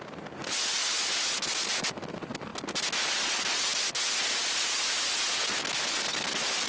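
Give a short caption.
Champion bass boat with a Mercury outboard running at speed, heard as a steady wind blast on the microphone over the engine and hull noise.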